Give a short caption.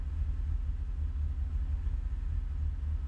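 Nissan Pulsar N12 turbo's E15ET turbocharged four-cylinder idling steadily at about 1300 rpm, heard from inside the car, running on a roughly 50/50 blend of E85 and 98 pump fuel while its injector trims are being tuned.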